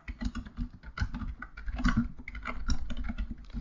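Computer keyboard typing: a quick, irregular run of keystrokes as a line of text is entered.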